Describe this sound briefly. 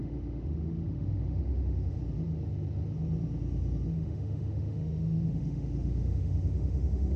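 Mercedes-Benz Citaro O530 city bus's diesel engine heard from inside the cabin.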